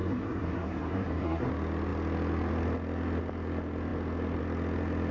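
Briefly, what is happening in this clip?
ATV engine running steadily on a dirt road ride, with wind on the microphone.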